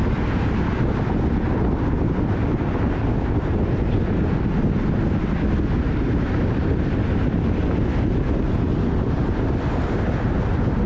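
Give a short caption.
Wind buffeting the microphone over a steady low rumble, unbroken and even.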